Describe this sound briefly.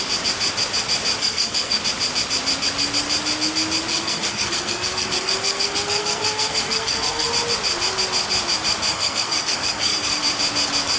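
Crickets chirping in a steady, high, pulsing trill.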